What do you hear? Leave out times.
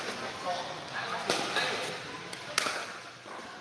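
Pickleball paddles striking a hard plastic ball in a rally.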